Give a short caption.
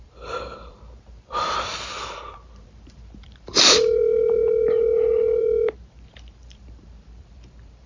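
Phone ringback tone heard through a phone's speaker.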